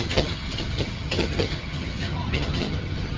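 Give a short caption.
Passenger train running along the track, heard from inside a carriage at an open window: a steady low rumble with frequent irregular rattles and clacks of the carriage and wheels.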